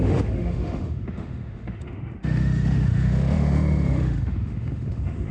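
Dirt bike engine revving and running, suddenly louder just under two and a half seconds in.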